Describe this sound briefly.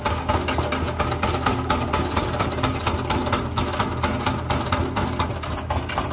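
Tractor engine running steadily while it pulls a tow-behind garlic harvester, with a fast, dense clatter from the digger's conveyor as it lifts garlic plants from the soil.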